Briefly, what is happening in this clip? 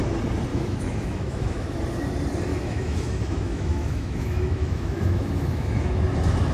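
Double-stack intermodal well cars of a freight train rolling past close by.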